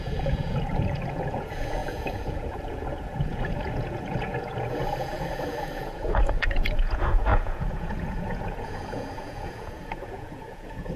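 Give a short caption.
Underwater sound heard through a camera housing: a steady muffled rumble of the water.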